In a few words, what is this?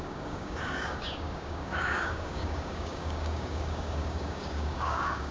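crow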